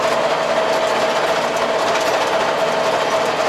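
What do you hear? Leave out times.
Tractor engine running under tilling load with a rotary tiller, heard from inside the cab as a steady drone with a whine.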